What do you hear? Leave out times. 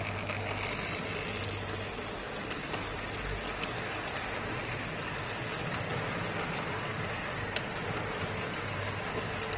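TT-scale model train running past.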